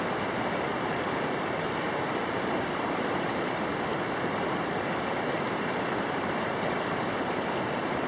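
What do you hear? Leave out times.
River water flowing with a steady rush.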